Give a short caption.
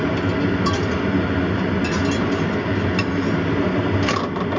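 Scallion pancake frying in oil in a stainless steel pan, a steady sizzle.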